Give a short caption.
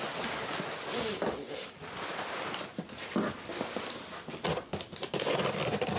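Paper and plastic packaging crinkling and rustling as it is handled.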